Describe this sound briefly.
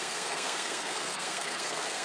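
Steady rush of water from small cascades pouring over rocks into a rock pool at a waterfall.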